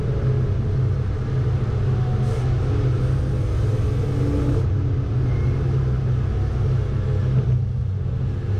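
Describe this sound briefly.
BMW 325 E36 race car's straight-six engine running hard at high speed, heard from inside the cabin together with road noise as a loud, steady drone.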